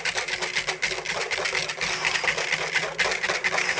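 Wire balloon whisk beaten fast in a glass bowl, whipping egg whites for meringue by hand: a rapid, steady rattle of wires clicking against the glass.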